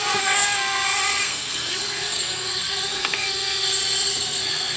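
MJX Bugs 3 quadcopter's brushless motors and Dalprop 6045 tri-blade propellers whining in flight, several tones at once, the pitch dipping and rising again about a second in as the motor speeds change.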